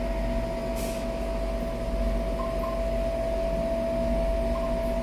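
A steady hum carrying one constant mid-pitched tone, with a faint click about a second in.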